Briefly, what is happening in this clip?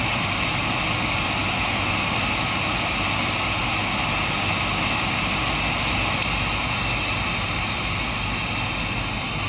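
Open hard disk drive, cover removed, spinning up.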